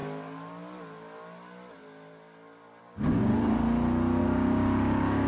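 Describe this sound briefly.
Turbocharged Ford Coyote V8 drag car on a full-throttle pass. Heard from behind, it climbs in pitch through the gears and fades as it pulls away.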